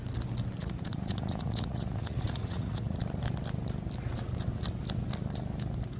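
Kitten purring faintly close to the microphone, a low steady rumble, with a quick run of soft clicks, about four or five a second, from its tongue licking.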